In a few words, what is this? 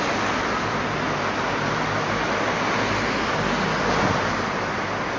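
crane engine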